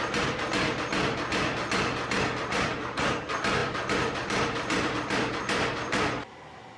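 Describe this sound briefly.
Blacksmiths' hammers striking hot iron on an anvil in a steady rhythm.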